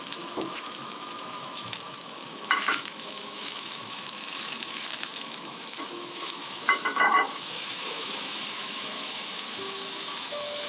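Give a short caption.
Sliced mushrooms sizzling as they fry in hot oil in a steel frying pan on a gas burner, with scattered clicks and knocks as they are added and stirred.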